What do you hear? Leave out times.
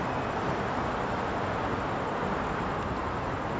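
Train running: a steady, continuous rumble and rail noise without a clear beat.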